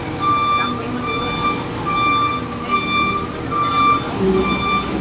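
Heavy forklift's backup alarm beeping at a steady rate, a little more than one beep a second, over the rumble of its engine.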